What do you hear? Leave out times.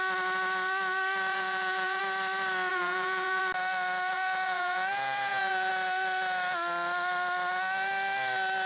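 Husqvarna 353 two-stroke chainsaw running.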